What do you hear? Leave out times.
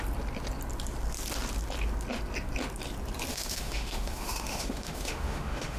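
Close-miked eating: chopsticks bringing food to the mouth.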